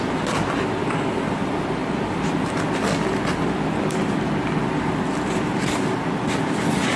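Cardboard shipping box being handled and turned over, with a few light knocks and scrapes over a steady low background hum.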